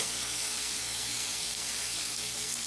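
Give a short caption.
Thin cuts of meat sizzling steadily in hot oil in a nonstick skillet.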